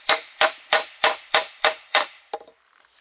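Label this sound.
knife batoning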